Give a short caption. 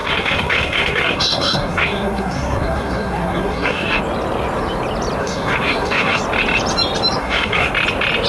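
Frogs calling in a chorus.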